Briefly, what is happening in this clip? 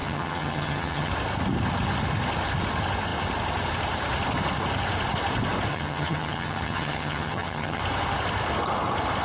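Vintage tractor engines running steadily as they pull ploughs across the field, with a few brief low thumps.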